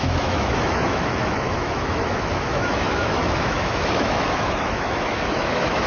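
Surf washing onto a sandy beach: a steady rush of breaking water.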